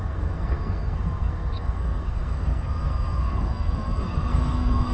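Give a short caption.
Motors of a radio-controlled scale model Short S.23 Empire flying boat droning in a steady tone as it flies low past, growing a little louder as it comes closer, over a low rumble of wind on the microphone.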